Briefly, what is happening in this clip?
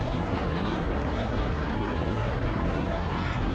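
A motor vehicle's engine running steadily with no change in speed, mixed with rumbling wind noise on the microphone.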